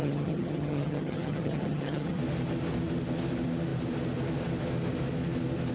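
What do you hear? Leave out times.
ATR 72 twin-turboprop airliner taxiing, heard from inside the cabin: a steady drone from the engines and propellers, a hum of several steady low tones over a rumble.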